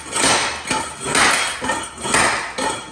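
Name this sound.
metal impacts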